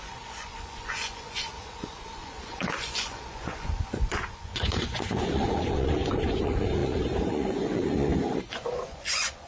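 A hooked fish splashing at the surface as it is played on a fishing pole and swung out of the water, mixed with rough rumbling and rubbing handling noise for several seconds. Near the end come a rapid run of sharp clicks and rustles as the fish comes up out of the water through dry reeds.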